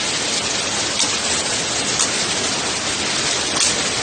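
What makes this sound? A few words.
waterfall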